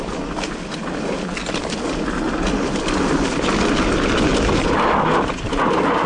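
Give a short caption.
Mountain bike riding over a rough trail: tyres rolling over stones and the bike rattling, with frequent small knocks and louder rough stretches.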